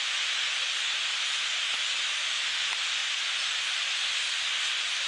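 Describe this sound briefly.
A massive flock of common grackles calling all at once, thousands of overlapping chattering calls that merge into a dense, steady, hiss-like din.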